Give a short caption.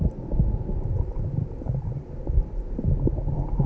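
Muffled underwater rumble with irregular soft thumps as water moves against a submerged camera's waterproof housing. Everything sounds dull, with almost no high sounds.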